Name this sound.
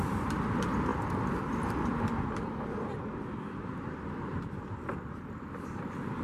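road traffic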